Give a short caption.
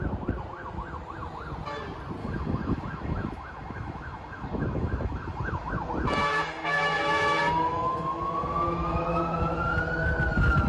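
Emergency vehicle siren, loud, sounding a fast warbling yelp.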